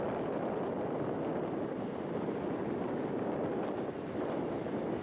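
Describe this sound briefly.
Steady wind noise on the microphone, with small waves washing on the sand.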